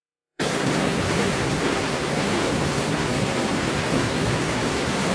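Loud, steady static-like hiss with no tone or rhythm in it. It starts suddenly about half a second in and cuts off suddenly just before the end.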